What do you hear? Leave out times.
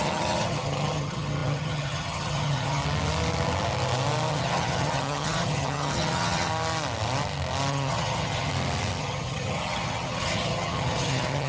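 Several compact demolition derby cars' engines revving hard, their pitch repeatedly rising and falling as the cars accelerate, back up and ram one another, with a few sudden bangs of the cars colliding.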